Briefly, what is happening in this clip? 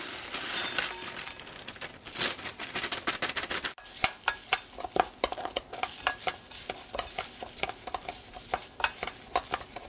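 Mixed nuts poured into a glass bowl, pieces of rice cake set in with tongs, and the mixture stirred with a wooden spoon: a run of small clicks, rattles and scrapes against the glass, in several short takes.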